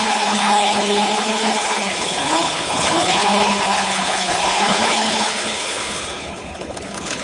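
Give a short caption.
Chainsaw running at high revs while cutting through the trunk, its pitch dipping and recovering several times as it works in the cut.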